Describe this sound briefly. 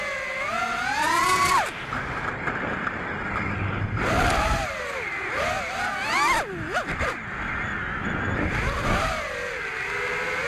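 FPV quadcopter's brushless motors spinning 5x4.8 three-blade propellers, their whine sweeping up and down in pitch with the throttle through repeated climbs and dives, with short rushes of wind noise.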